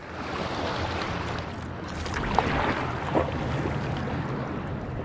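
A steady rushing noise, like wind or distant surf, fades in from silence, with two faint brief sounds about two and a half and three and a half seconds in.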